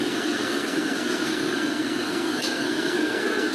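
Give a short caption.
Steady roar of a commercial Chinese wok range's gas burners.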